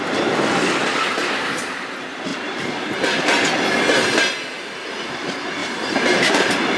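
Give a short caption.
DR1A diesel multiple unit's coaches rolling past close by as the train slows into the station, wheels clacking over the rail joints in repeated swells.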